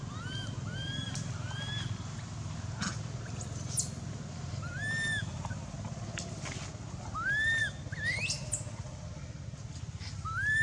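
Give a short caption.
Baby long-tailed macaque crying: a run of short, high-pitched, arched whimpering cries, repeated in groups.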